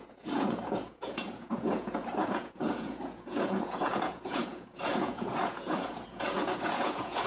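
Flour being sifted by hand through a wire-mesh strainer shaken over a glass bowl: a soft, rhythmic rustling and scraping, about one shake a second.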